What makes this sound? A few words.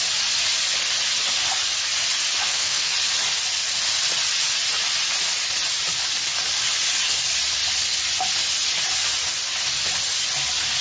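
frying meat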